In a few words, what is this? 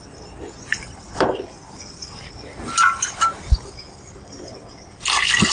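liquid pouring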